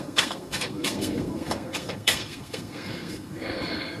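A few soft, scattered clicks of a tarot deck being handled in the hands, over near silence.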